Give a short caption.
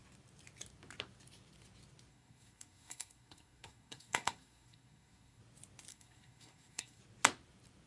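Topps Chrome baseball cards being flipped through by hand: faint, irregular clicks and slides of glossy card against card, with a few sharper snaps.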